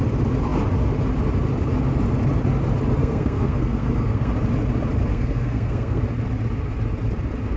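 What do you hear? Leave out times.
Mazda MX-5 NB's four-cylinder engine and tyre noise heard from inside the cabin while driving.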